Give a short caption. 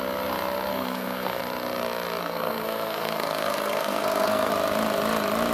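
Ford Super Duty 4x4 pickup's turbocharged diesel engine at full throttle, pulling a weight-transfer sled.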